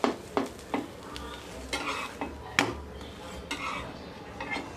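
Steel spatula tapping and scraping on a nonstick tawa as an uttapam is pressed and turned to crisp it, in a series of sharp taps and short scrapes over a light sizzle of frying.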